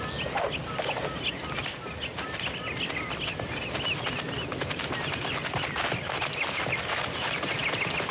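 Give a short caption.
Small birds chirping and twittering in quick repeated notes over a steady hiss.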